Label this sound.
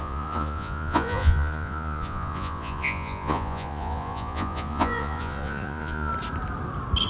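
siren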